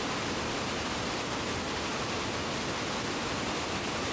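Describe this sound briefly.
A large waterfall pouring down onto boulders and cascading over rocks: a loud, steady rush of falling water.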